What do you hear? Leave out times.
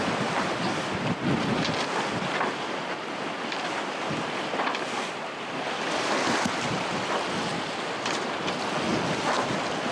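Wind buffeting the microphone over a choppy sea rushing past a sailing catamaran, with short sharp splashes now and then.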